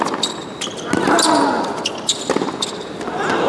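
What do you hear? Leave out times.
Tennis rally.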